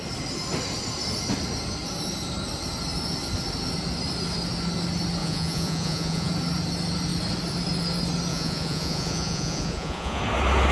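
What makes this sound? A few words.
train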